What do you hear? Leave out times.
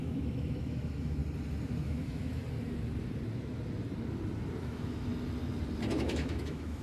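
Scania R450 tractor unit's 13-litre straight-six diesel idling steadily up close, a deep, even rumble.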